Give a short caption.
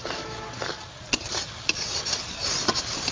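Onion-and-spice masala sizzling in hot oil in a metal kadai, with a spatula scraping and knocking against the pan as it is stirred.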